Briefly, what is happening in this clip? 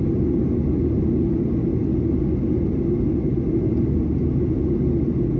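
Steady cabin drone inside a Boeing 737-800 climbing out, its CFM56-7B turbofan engines and the airflow over the fuselage making a low, even rumble.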